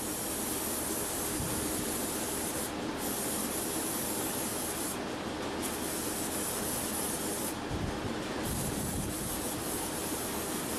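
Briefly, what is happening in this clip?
Riding mower engine running steadily while an aerosol spray, starting fluid or carb cleaner, hisses into its intake in long bursts with short pauses; the engine is being kept going on the spray, a sign it is not getting fuel through the carburetor.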